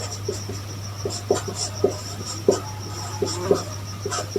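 Marker pen writing on a whiteboard: a run of short, faint strokes and taps as the letters are drawn, over a steady low hum.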